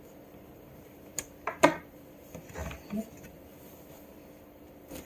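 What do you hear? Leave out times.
Kitchen handling sounds.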